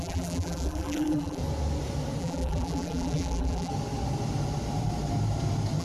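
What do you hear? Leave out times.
Namma Metro train running along the track: a steady low rumble with faint whining tones that drift slowly in pitch.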